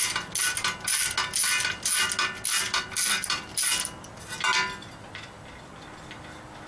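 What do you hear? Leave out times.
Hand socket ratchet clicking rapidly as it backs out the water pump bolts on an engine block, in three long runs of ratcheting with short pauses between them.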